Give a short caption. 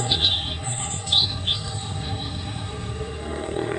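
Birds chirping.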